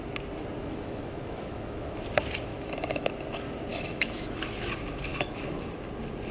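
A scatter of small, sharp clicks and taps, the sharpest about two and a half seconds in and the rest bunched over the next three seconds, over steady low room noise with a faint steady hum.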